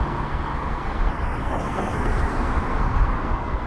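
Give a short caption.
City street traffic: a steady rush of passing cars.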